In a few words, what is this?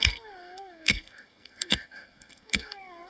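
knocks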